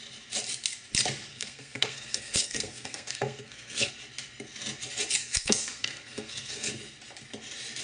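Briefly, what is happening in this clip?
Spyderco Mule Team knife with a Maxamet steel blade whittling scalloping cuts into a pine stick: a run of short, irregular scraping shaves with a few sharp clicks. The cuts test the edge's apex strength, and the edge is holding up.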